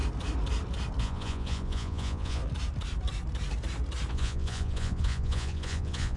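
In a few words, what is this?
spray bottle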